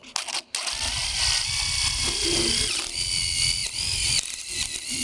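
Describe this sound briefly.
Cordless drill-driver driving a 3/8-inch hex-head stainless steel screw through a vinyl pergola beam into its post. A few light clicks come first.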